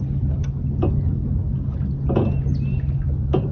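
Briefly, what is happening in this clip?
Small waves lapping and slapping against the hull of a fishing boat in irregular little splashes, over a steady low hum.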